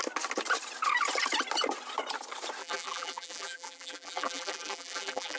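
Clothes rustling and being handled as laundry is sorted by hand into a mesh hamper and a plastic laundry basket, with scattered light clicks and knocks.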